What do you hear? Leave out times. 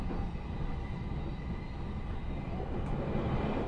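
E129 series electric train running at about 50 km/h on long welded rail, with the steady rumble of wheels on rail that a grinding car has left with a ground pattern.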